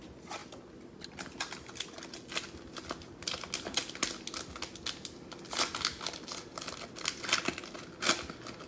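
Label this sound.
card pack wrapper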